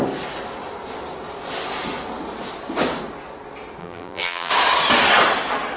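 Corded drill with a paddle mixer, run briefly for about a second and a half in a plastic bucket of drywall texture compound, with a falling whine as it starts. A few sharp clunks of the paddle and drill against the bucket come before and after it.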